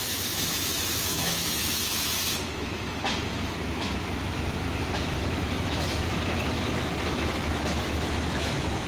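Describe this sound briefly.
Diesel locomotive moving slowly past at close range.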